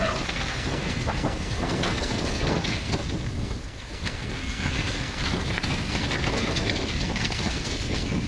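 Wind buffeting the microphone with a steady low rumble while an electric mountain bike is ridden down a rough trail, its tyres and frame rattling and knocking over the ground.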